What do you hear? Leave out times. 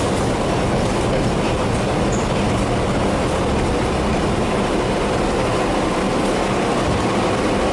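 Tatra tram running on its rails, heard on board: a steady rumble of wheels and running gear.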